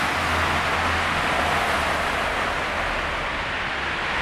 under a railroad flyover over Hetmanska str.
14 November 2010, 11:47